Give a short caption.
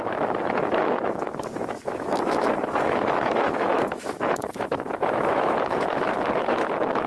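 Wind buffeting the microphone.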